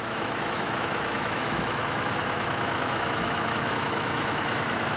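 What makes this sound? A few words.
tractor engine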